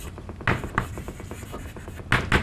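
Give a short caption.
Chalk writing on a chalkboard: faint short scratching strokes and taps.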